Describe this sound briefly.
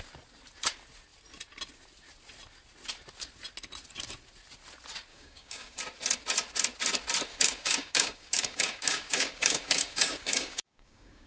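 Ratchet socket wrench clicking while lug nuts on a steel wheel are undone.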